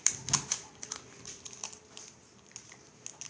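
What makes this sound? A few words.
tape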